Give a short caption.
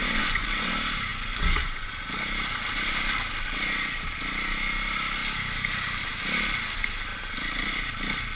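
Off-road motorcycle engine running steadily under way.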